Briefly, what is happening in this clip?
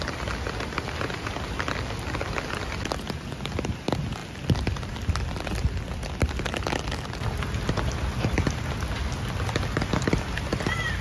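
Steady rain falling on pavement, with a scatter of sharp taps from drops striking an umbrella overhead.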